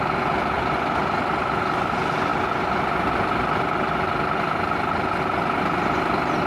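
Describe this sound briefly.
Scania fire engine's diesel engine idling steadily, with a steady high-pitched tone running over it.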